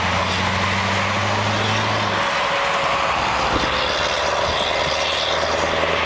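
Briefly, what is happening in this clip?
Scania 164L 480's 16-litre V8 diesel running at steady revs, heard from inside the cab.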